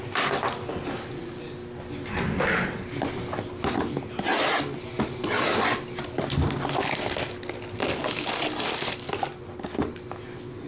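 Plastic shrink wrap on a cardboard card box being slit with a box cutter and pulled off: irregular crinkling and tearing rustles with a few short knocks, busiest in the middle and dying away near the end.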